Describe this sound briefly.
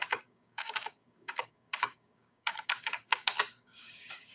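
Computer keyboard typing in quick bursts of keystrokes, with short pauses between the bursts.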